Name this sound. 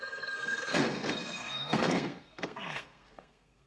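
telephone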